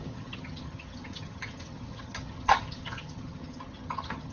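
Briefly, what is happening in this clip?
Tortillas frying in hot oil in a pan: irregular crackles and pops of spitting oil, over a steady low hum.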